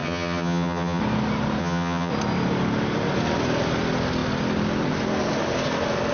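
Road traffic close by: motorbike engines running and passing, their hum swelling and fading twice over a steady street noise.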